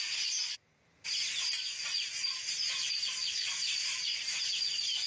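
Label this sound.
birds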